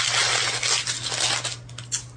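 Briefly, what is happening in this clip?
Clear plastic packaging bag crinkling and rustling as it is handled and pressed flat.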